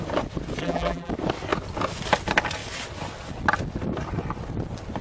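Wind buffeting the microphone over a low rumble, with many small irregular knocks and clicks from a fishing rig being handled close to the microphone.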